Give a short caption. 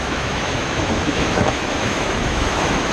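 Whitewater river current rushing and splashing around an inflatable raft, a steady even rush of water, with wind buffeting the camera microphone.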